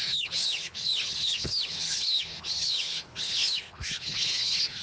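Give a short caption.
Mongoose lure call (suara pikat garangan).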